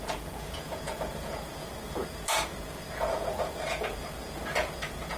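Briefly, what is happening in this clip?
African grey parrot's beak tapping and clicking against hard plastic casing: scattered soft clicks.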